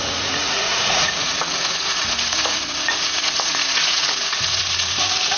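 Chopped onion frying in hot oil in a pan, a steady sizzle as it is stirred, with a few light clicks of the spatula against the pan.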